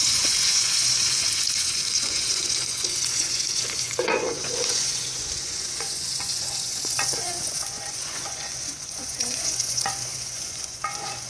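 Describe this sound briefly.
Bacon and onions sizzling in a hot cast-iron pan as the grease is drained off, the sizzle slowly fading.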